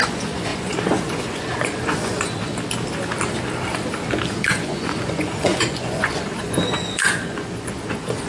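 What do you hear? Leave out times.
Fork and knife clinking and scraping on a plate as spaghetti and meatballs are cut and picked up, in scattered sharp clinks, with chewing and eating sounds.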